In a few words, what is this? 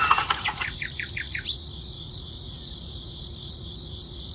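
model engine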